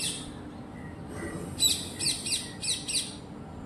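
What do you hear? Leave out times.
Parrots screeching.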